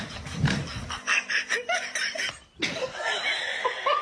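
People laughing and snickering, in two stretches broken by a brief gap about two and a half seconds in.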